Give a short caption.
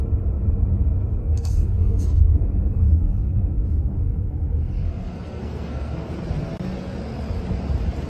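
Car cabin noise while driving: a steady low rumble of engine and tyres on the road.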